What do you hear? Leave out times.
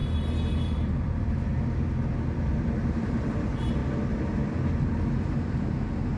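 Steady engine and road noise heard from a moving vehicle in traffic.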